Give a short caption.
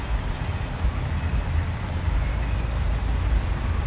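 Steady street traffic noise with a heavy low rumble, without a break, and a few faint short high chirps scattered through it.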